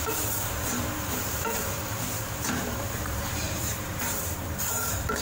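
Spatula scraping and tapping against a non-stick kadai while stirring dry moong dal powder with jaggery, in soft, irregular strokes about once a second.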